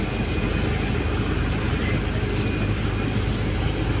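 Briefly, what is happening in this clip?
Fishing boat's inboard engine running steadily under way, a deep even drone with no change in speed.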